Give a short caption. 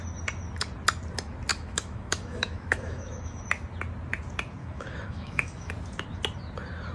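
A person making wordless mouth sounds.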